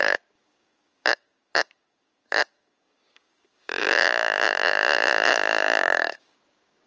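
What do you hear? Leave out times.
Deer grunt call blown close to the microphone: a series of short, burp-like grunts.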